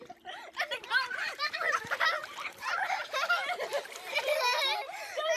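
Children's high voices talking and calling out while they play in a pool, with some water splashing.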